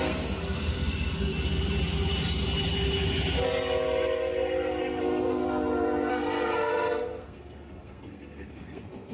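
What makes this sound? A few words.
freight train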